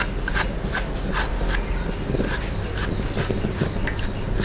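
A large curved chopping knife striking again and again into a peeled bamboo shoot held in the hand, cutting it into small bits, about three crisp chops a second.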